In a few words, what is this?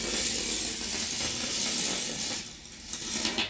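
battery magnet train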